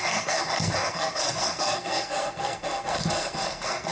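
Knife sharpening on a Work Sharp Precision Adjust guided sharpener: its coarse 320-grit diamond plate rasping along the clamped blade's edge in quick, repeated back-and-forth strokes.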